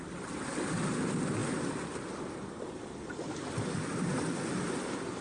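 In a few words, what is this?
ocean waves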